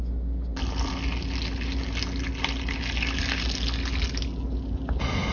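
Homemade broth poured from a glass jug into a pot packed with layered cabbage, beef and mushrooms. The liquid runs in a steady stream for about four seconds, starting about half a second in and stopping near the end.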